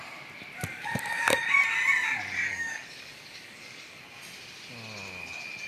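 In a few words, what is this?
animal call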